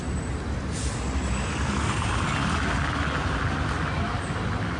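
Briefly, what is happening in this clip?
Steady city traffic rumble.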